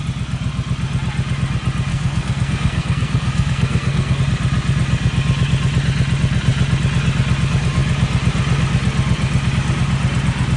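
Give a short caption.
Triumph Speed Twin 1200's parallel-twin engine idling through a Zard full-system ceramic 2-into-1 exhaust.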